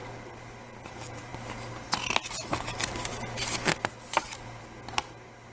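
Pages of a glossy DVD booklet being flipped by hand: a quick run of crisp paper flicks and rustles through the middle, with one last flick near the end.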